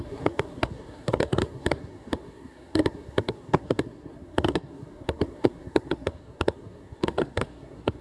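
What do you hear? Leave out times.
Beach fireworks display over the sea.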